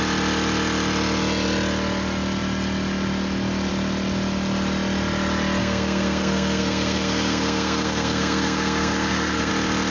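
Mercury 4-horsepower four-stroke outboard motor running steadily, pushing the boat along, a constant drone over the rush of its wake.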